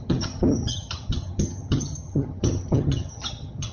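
Dry-erase marker squeaking and scratching on a whiteboard as words are written, in a quick irregular run of short strokes, about four a second.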